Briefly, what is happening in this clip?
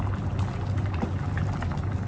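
Coconut cream simmering and bubbling in a pan on a gas stove, stirred with a wooden spatula, over a steady low hum.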